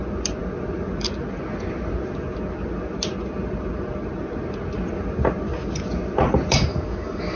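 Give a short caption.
Small metal tools clicking against a die-cast DCP model truck's front axle as a tie rod is worked into place with tweezers: a few faint, widely spaced ticks.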